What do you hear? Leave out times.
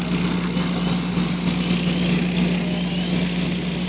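Fire truck engine running steadily at a constant pitch, powering the pump that feeds the hose lines, with voices calling out now and then.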